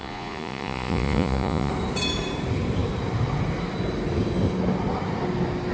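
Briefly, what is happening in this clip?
Basel low-floor city tram passing close by on street track.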